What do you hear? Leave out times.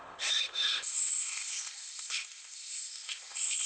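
Scrap copper pipe being bent and worked by hand over an anvil and in a bench vise, to break it up for melting. A rapid run of scratchy clicks comes first.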